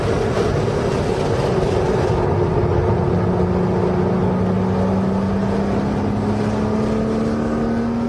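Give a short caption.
Porsche race car engine heard from inside the cabin under hard acceleration on track, its pitch climbing through the revs.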